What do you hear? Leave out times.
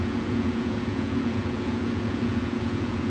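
Steady machine hum at an unchanging pitch.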